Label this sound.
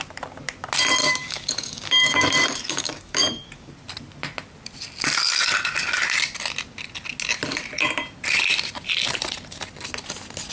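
foil wrapper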